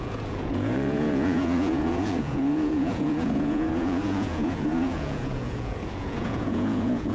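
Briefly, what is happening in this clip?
250cc two-stroke Yamaha dirt bike engine revving up and down over and over as the throttle is opened and closed.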